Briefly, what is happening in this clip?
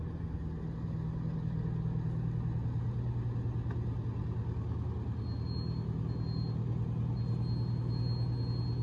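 Diesel engines of fire trucks running as they drive slowly past at close range.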